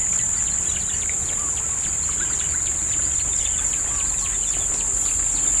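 A steady high-pitched insect chorus, with scattered faint bird chirps.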